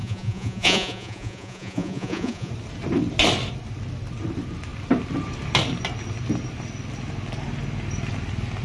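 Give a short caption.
Metal utensil clanking against a pan, sharp irregular strikes, some in quick runs, over a steady low hum.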